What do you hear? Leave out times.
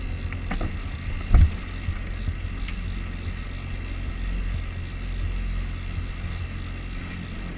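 Yamaha outboard motor running steadily at trolling speed, a low steady rumble with water rushing past the hull.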